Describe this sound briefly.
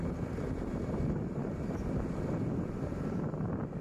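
Steady engine and road rumble of the vehicle carrying the camera as it drives along a paved road, with some wind noise on the microphone.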